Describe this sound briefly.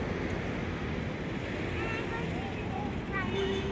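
Busy street ambience.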